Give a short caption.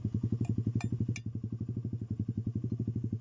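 Motorcycle engine idling with a steady, even beat.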